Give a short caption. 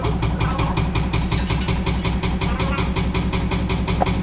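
Mercedes-Benz Actros truck's diesel engine idling steadily, heard from inside the cab.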